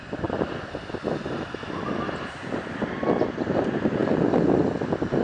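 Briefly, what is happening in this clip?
Jet airliner noise from a Boeing 737 on its landing roll, mixed with wind buffeting the microphone.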